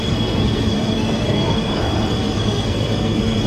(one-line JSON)
{"title": "berlin, hermannplatz: warenhaus, kühlung - the city, the country & me: refrigeration & moving staircase at karstadt department store", "date": "2008-05-30 10:00:00", "description": "the city, the country & me: may 13, 2008", "latitude": "52.49", "longitude": "13.42", "altitude": "43", "timezone": "Europe/Berlin"}